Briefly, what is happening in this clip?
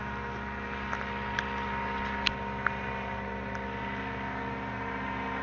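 Steady drone of an EOS 150 two-stroke paramotor engine flying overhead, heard from the ground.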